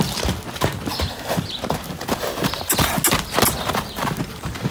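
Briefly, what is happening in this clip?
Hoofbeats of a 7/8 Friesian mare trotting and cantering on a lunge line over packed dirt: an uneven run of thuds.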